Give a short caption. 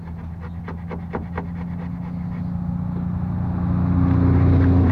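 Steel hand chisel paring wood, a run of small sharp clicks and scrapes as the notch is cut.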